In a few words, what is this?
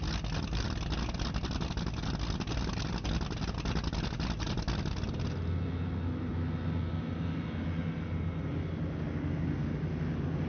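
powerboat engine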